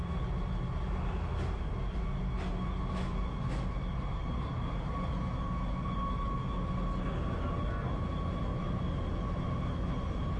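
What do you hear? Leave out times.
John Deere combine running with its corn head engaged, heard from inside the cab: a steady heavy drone of engine and machinery with a steady high whine over it.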